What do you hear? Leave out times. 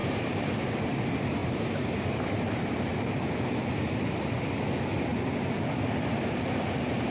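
Small waterfall cascading over rocks into a mountain stream: a steady, even rush of falling water.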